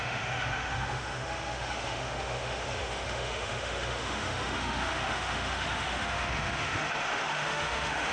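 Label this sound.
truck engine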